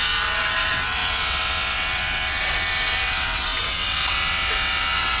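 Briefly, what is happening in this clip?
Battery beard trimmer buzzing steadily as it cuts through hair on the head, its pitch dipping slightly now and then.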